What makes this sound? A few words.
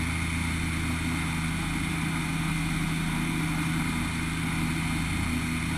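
ultralight aircraft engine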